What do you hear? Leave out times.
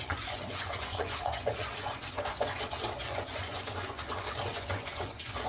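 Water running steadily from a faucet and splashing into the basin below.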